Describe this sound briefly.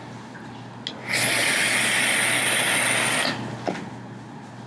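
Steady airy hiss of a sub-ohm vape, an iPV2 box mod firing a dripping atomizer at about 30 watts.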